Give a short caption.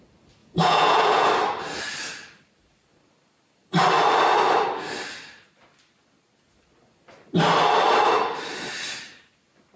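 A person's heavy, forceful breathing during a weighted leg exercise.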